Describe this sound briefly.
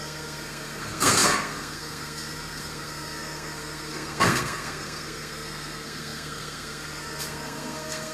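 Heavy scrap-handling machinery running steadily: an inclined hydraulic scrap shear and a material handler loading it with steel beams. Loud metal crashes and clanks come now and then as the steel is dropped in and cut.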